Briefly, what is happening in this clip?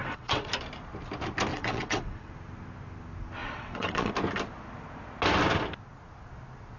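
A door being handled: clusters of sharp clicks and rattles.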